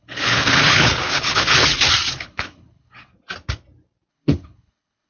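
Foam packing insert being pulled up and out of a cardboard box, rubbing and scraping against the box walls for about two seconds. A few short knocks and rustles follow as it is set down.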